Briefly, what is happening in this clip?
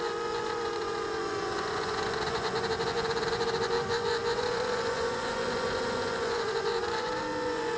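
Quadcopter's electric motors and propellers whining steadily, heard from the camera on board, as several close tones together.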